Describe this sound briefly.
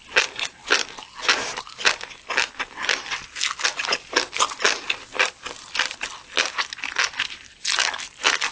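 Close-miked chewing of steamed Pacific spiny lumpsucker roe.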